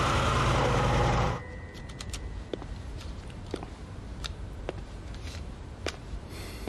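A car engine runs loudly, then cuts off abruptly about one and a half seconds in. A quiet room follows, with sparse sharp paper clicks and a brief rustle as a stack of banknotes is thumbed through by hand.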